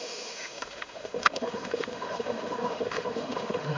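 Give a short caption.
Scuba diver breathing through a regulator, heard underwater.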